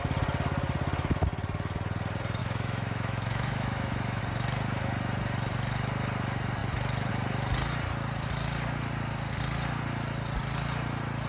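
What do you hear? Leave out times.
420cc single-cylinder four-stroke small engine running steadily through its stock muffler. After a cut, the same engine runs through an all-stainless performance exhaust.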